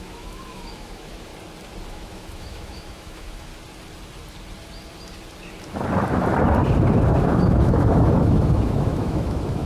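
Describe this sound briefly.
Steady rain with thunder.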